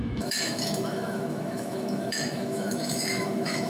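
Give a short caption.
Ice clinking in a cup of iced latte as it is handled.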